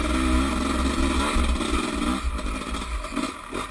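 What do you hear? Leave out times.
Dirt bike engine rising and falling with the throttle as it rides a rough, muddy trail, heard from a camera mounted on the bike, with a steady low rumble and the clatter and knocks of the bike over roots and bumps.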